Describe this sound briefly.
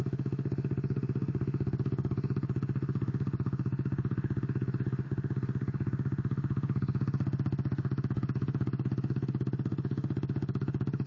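Kawasaki KZ250 CSR's single-cylinder four-stroke engine, bored out to 305 cc, running.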